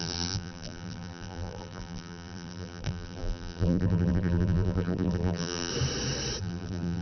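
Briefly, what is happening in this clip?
Scuba diver breathing through a regulator underwater.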